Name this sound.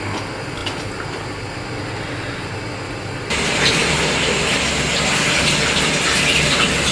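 running water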